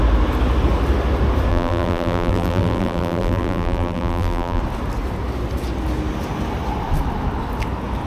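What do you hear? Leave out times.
Concrete mixer truck's diesel engine running close by.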